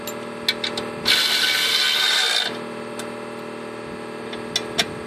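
A tool with a 10 mm socket tightening the bolts of a motorcycle skid plate, running in two short bursts of about a second each. A few light metal clicks come between the bursts, over a steady background hum.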